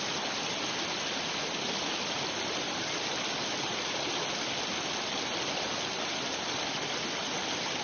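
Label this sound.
stream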